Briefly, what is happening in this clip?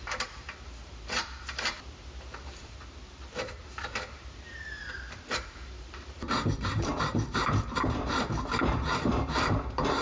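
Spokeshave shaving a laminated wooden axe handle held in a vise.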